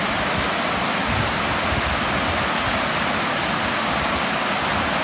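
Steady rushing of running water from a nearby mountain stream or small waterfall, an even hiss that does not change.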